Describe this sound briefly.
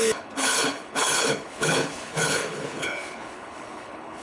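Tabletop high-speed grinding mill's motor winding down after a grinding run.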